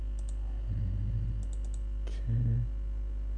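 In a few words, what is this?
computer mouse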